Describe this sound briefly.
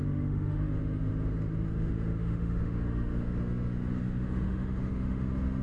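Yamaha XSR700's parallel-twin engine running through a Yoshimura exhaust under load at speed.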